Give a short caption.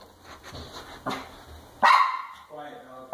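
Small Papillon-Chihuahua mix dog barking: about a dozen sharp, separate barks, some in quick pairs.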